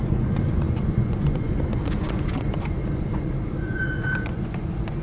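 Steady low rumble of a car's engine and road noise, heard from inside the cabin, with scattered light clicks and one short high beep about three and a half seconds in.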